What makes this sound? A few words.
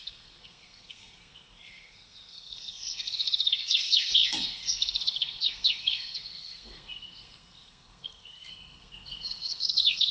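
bird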